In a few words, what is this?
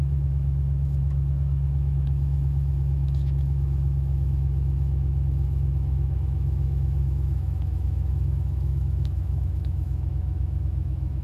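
pickup engine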